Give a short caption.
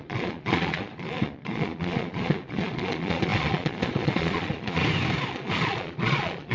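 Corded electric drill driving tek screws through corrugated galvanized roofing sheet, with a rapid, irregular run of sharp clicking and rattling.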